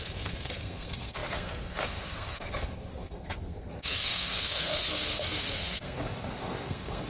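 Butter sizzling in a hot nonstick frying pan, a loud hiss that starts and stops abruptly between about four and six seconds in. Then pancake batter frying in the melted butter with a quieter sizzle.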